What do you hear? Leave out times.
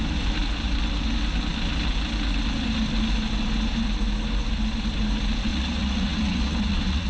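Loud wind rushing over the microphone mixed with the 1946 Luscombe 8A's engine and propeller running on approach to landing.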